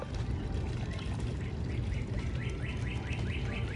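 A songbird singing a rapid run of short repeated chirps, about five a second, starting about a second in, over a steady low rumble.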